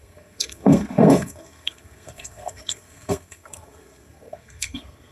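Close-up eating sounds while eating steamed momos: two louder wet, squishing mouth sounds about a second in, then scattered small clicks and taps.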